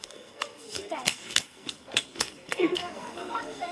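A quick, irregular run of about eight sharp slaps in under two seconds, mixed with brief children's voices.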